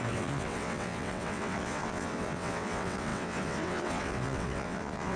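Pool water sloshing and lapping around people and an elephant wading in it, a steady rushing wash.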